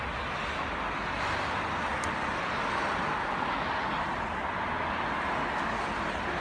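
Steady road traffic noise: cars going past on a city street, an even rushing hum with no single event standing out.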